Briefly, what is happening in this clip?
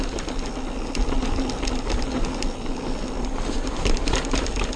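Mountain bike rolling over a stone flagstone path, the tyres and bike rattling steadily with irregular sharp knocks as it runs over the slabs and their joints.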